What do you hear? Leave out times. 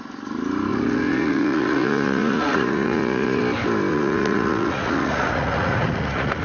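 Honda CG 125 Fan's single-cylinder four-stroke engine ticking over.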